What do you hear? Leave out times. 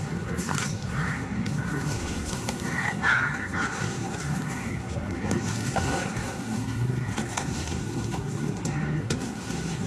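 Hands crumbling and rubbing dry red dirt and cement into a basin of water, with scattered sharp crunches over a steady low hum. Birds call in the background.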